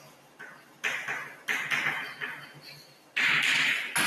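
Chalk writing on a blackboard: a run of short, sharp taps and scratches in quick clusters, loudest near the end.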